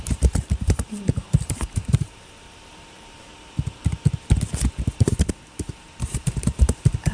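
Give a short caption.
Computer keyboard typing in quick runs of keystrokes.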